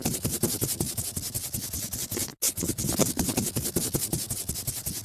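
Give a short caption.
Scratchy scribbling of colouring on paper.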